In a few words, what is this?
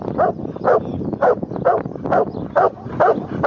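dog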